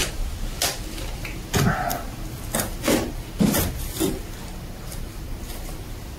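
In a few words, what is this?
trowel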